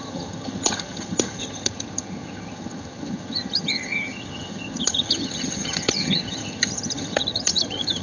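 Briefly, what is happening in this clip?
Fire burning in a barbecue, crackling with sharp pops at irregular intervals, while birds chirp in the background.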